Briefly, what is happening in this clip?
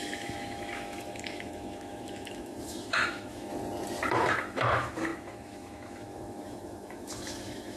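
Pieces of marinated chicken dropped one at a time into hot oil in an aluminium kadai, knocking against the pan.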